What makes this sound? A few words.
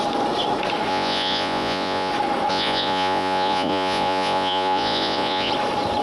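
bird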